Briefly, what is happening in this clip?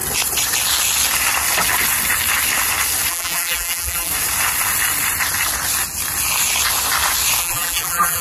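Garden hose spray nozzle jetting water onto an aluminum anthill casting and a plastic folding table, washing the soil off the casting: a steady hiss and splash of spray.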